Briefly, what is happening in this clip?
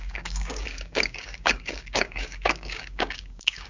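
Dark fizzy soda poured from a glass bottle over ice into a glass mug, hissing as it fills.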